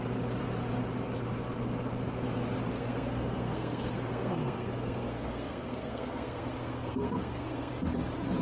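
Steady sizzling hiss from a hot, still-steaming stovetop grill pan over a low steady hum. Near the end, a few short knocks as the pan is set down in a stainless-steel sink.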